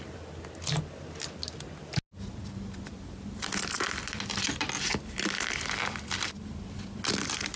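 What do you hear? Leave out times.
Hand-played slime in a run of short clips. Glossy slime is pressed and squished in a bowl with scattered wet clicks and pops.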